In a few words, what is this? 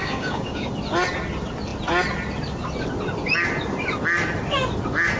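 duck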